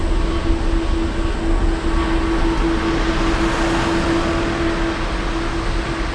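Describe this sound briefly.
AirAsia X Airbus A330's twin jet engines at takeoff thrust during the takeoff roll: a deep rumble with a steady hum.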